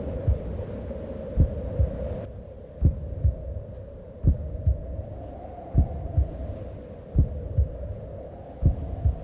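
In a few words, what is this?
heartbeat sound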